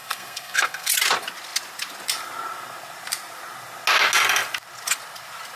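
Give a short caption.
Small plastic parts of a Furby's eye mechanism clicking and rattling as they are pried and handled.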